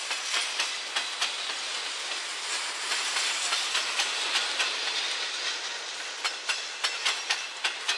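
Double-stack container well cars of a freight train rolling past, with a steady rush of wheel-on-rail noise and repeated sharp wheel clicks. The clicks come sharper and more evenly spaced in the last few seconds, about three to four a second.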